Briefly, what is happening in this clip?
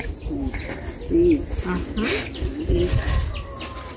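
Birds chirping.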